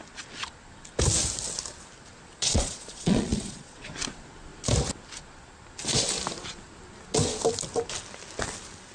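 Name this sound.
wood chopping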